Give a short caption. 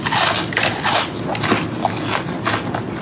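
Chewing a mouthful of crunchy tempura-battered fried chicken.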